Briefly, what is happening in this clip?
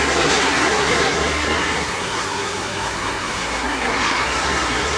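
Boeing 777 freighter's twin GE90 turbofans at takeoff thrust through the takeoff roll, liftoff and climb-out.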